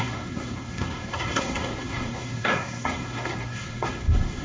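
Wooden spatula stirring and scraping mushrooms and onions in a stainless steel skillet, with irregular knocks of the spatula on the pan and a soft sizzle of butter underneath. A louder knock comes about two and a half seconds in, and a low thump near the end.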